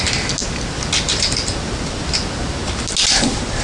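Computer keyboard being typed on: scattered light key clicks, with a louder cluster of keystrokes a little after three seconds in.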